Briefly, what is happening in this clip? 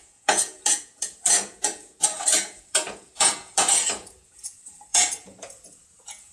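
Spatula scraping and knocking against a stainless steel pan, stirring sliced potatoes as they fry, with a faint sizzle underneath.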